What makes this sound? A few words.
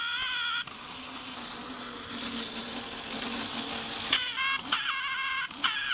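wind-up toy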